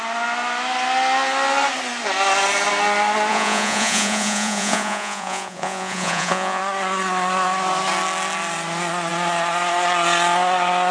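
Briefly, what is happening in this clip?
Suzuki Swift GTi rally car's engine revving hard and driven flat out. The pitch climbs and drops again and again with gear changes and lifts for corners.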